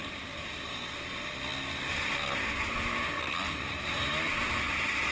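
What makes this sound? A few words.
dirt bike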